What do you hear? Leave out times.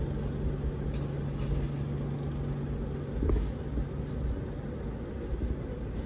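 City street traffic: a steady low rumble of motor vehicles.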